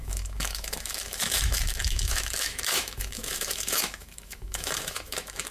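A foil-lined football-card pack wrapper being torn open and crinkled in the hands, with several sharp crackles.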